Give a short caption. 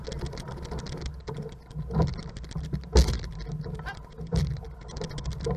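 Water splashing and rushing past a six-man outrigger canoe as the crew paddles hard, with a low rumble throughout and irregular sharp splashes and knocks from the paddle strokes.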